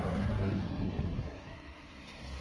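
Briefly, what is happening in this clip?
Road traffic.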